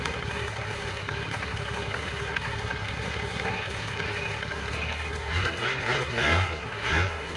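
Yamaha RS 1000 snowmobile's four-stroke three-cylinder engine idling, with its reverse beeper starting about three and a half seconds in and beeping about twice a second. Near the end the engine is revved in three short bursts as the sled tries to back out, stuck where it has dug itself down in deep snow.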